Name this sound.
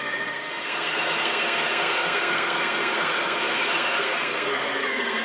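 meat grinder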